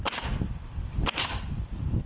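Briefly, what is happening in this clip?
Pneumatic nail gun firing nails into wooden trim boards with sharp cracks.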